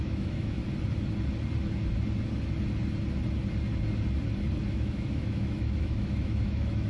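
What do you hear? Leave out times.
Steady low rumble and hum inside the cabin of a Boeing 777-300ER on the ground, its GE90 engines at idle, with a couple of faint clicks.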